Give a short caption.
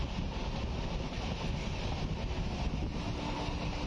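Moving train heard from on board: steady wheel-on-rail running noise.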